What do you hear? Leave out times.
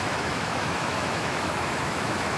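Water pouring over a low river weir, a steady rushing sound.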